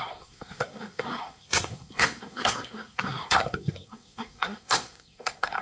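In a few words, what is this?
machete chopping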